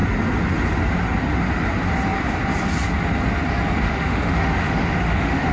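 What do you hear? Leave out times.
Keikyu 1000 series electric train running.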